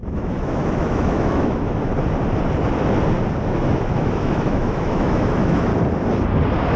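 Steady, loud rush of air buffeting a skydiver's camera microphone during a tandem jump, rising slightly near the end.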